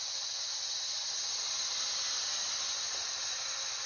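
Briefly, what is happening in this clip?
Vertical band sawmill ripping a thick timber beam lengthwise: a loud, steady sawing hiss over the machine's running drone.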